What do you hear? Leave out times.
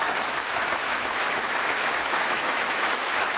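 Audience applauding: steady, dense clapping that holds at an even level.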